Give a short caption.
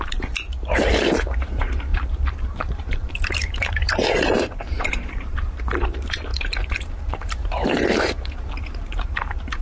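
Close-miked eating of spoonfuls of black rice in a milky soup.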